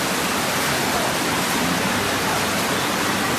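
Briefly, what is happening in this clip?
Steady hiss of heavy rain and stir-frying in a wok, broken by scattered sharp metal clinks of a spatula and ladle striking the wok.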